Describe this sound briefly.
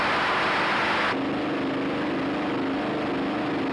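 XM301 20 mm three-barrel Gatling cannon firing on a test stand.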